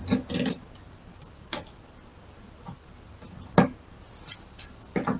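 Irregular light clicks and knocks of plastic pop-it jigsaw tiles and spinner toys being handled, pushed together and set down on a tabletop, the loudest about three and a half seconds in.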